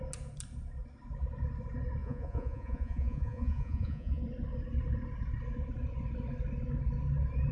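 Low steady rumble of a car engine idling, heard from inside the cabin, with two sharp clicks just under half a second in; the rumble grows a little louder near the end.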